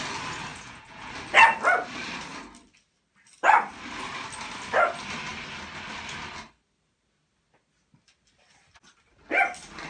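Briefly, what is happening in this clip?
Shih Tzu puppy barking in short, sharp single barks.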